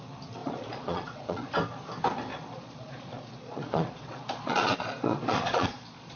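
Dishes clinking and knocking against each other and the shelf as they are taken down from a kitchen cabinet: a scatter of short clinks, busier and louder about two-thirds of the way in.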